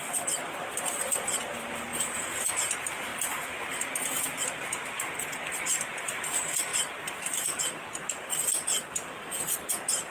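Hands working a soft, pale material at close range: irregular small clicks and crinkling ticks, several a second, over a faint hiss.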